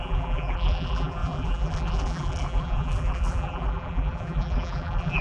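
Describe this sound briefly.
Wild turkey tom gobbling, over many short songbird chirps.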